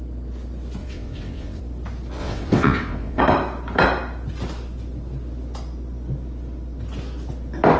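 Glassware and jars being set down on a stone countertop: a handful of knocks and clinks, with two sharp ones about three and a half seconds in and another near the end.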